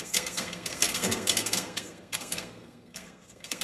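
Sugarcane stalk being worked through a spring-loaded manual sugarcane peeler, its blades scraping off the rind in a rapid run of crackling scrapes that eases off briefly past the middle.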